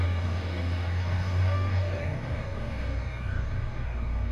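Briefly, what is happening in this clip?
John Deere tractor's diesel engine running steadily while driving through snow.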